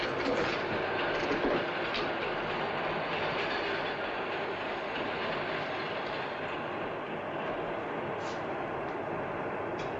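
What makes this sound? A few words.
rumble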